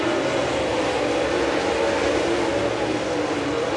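Dirt late model race cars' V8 engines running on the track, heard as a steady, fairly quiet drone with a faint, slightly wavering pitch over a noisy haze.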